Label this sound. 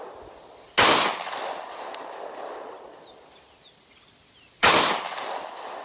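pistol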